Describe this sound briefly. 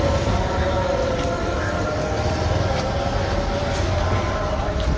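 City street ambience: a steady low rumble of traffic and engines, with faint held hums drifting over it.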